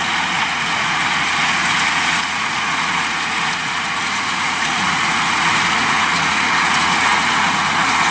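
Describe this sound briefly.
Case IH 885XL tractor's diesel engine running steadily under load as it pulls a Welger AP 630 small square baler picking up hay.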